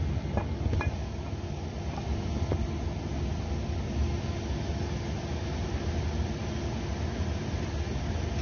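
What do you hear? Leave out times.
Kitchen range hood exhaust fans running with a steady rushing noise.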